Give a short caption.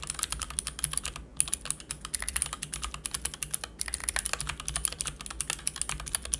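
Steady fast typing on a mechanical keyboard built with Gatistotle switches on 78 g springs, a brass plate and GMK keycaps: a quick patter of keystrokes with short pauses now and then.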